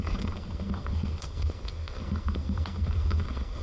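Scattered light clicks and taps, like objects being handled, over a steady low hum.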